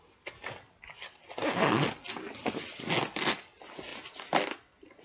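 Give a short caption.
Zipper of a soft insulated fabric lunch box being pulled shut, with the fabric rustling and scraping in irregular bursts as the box is handled.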